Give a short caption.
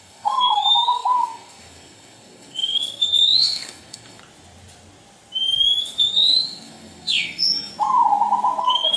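Zebra dove (perkutut) cooing loudly.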